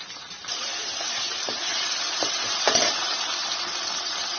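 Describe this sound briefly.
Sliced onions sizzling in hot oil in a metal kadai, stirred with a steel spoon.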